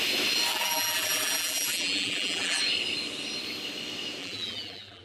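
Table saw with a 250 mm, 72-tooth crosscut blade cutting across an oak parquet board: a steady high whine from the spinning blade with the hiss of the cut over a low motor hum. About two-thirds of the way in, the whine fades and sinks in pitch.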